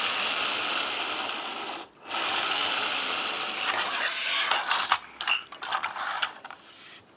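Pull-back spring motor of a toy high-speed train whirring as its wheels are turned, in two long spells of about two and a half seconds each, winding the spring. These are followed by a run of uneven clicks and short whirs that fades out near the end.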